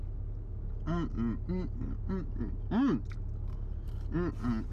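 A man's wordless voice making a string of short, rising-and-falling hums while he chews food, the loudest about three seconds in. A steady low hum from the idling car and its air conditioning runs underneath.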